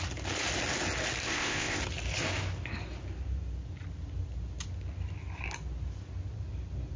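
Rustling and crinkling of paper packing material as a small candle is unwrapped, fading out after about two and a half seconds, then two light clicks as the glass candle jar is handled.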